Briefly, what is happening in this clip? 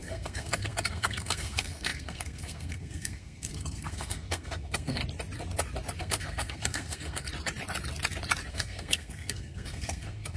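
Golden snub-nosed monkey chewing mandarin orange segments close to the microphone: many rapid wet smacks and clicks over a low steady rumble.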